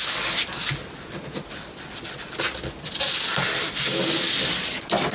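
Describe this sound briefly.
Hands rubbing across a paper page to press it flat, heard as two longer strokes of dry paper hiss.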